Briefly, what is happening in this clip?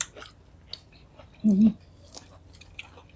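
Close-miked eating sounds: people chewing and crunching on spicy noodles, prawns and raw vegetables, with irregular short clicks and bursts of mouth noise.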